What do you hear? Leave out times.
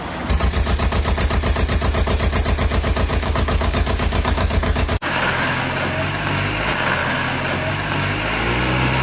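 Heavy-vehicle engine and reversing-alarm sounds. A truck engine runs steadily.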